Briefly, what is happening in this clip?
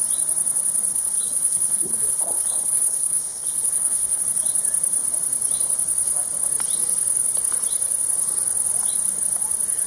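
Crickets chirring.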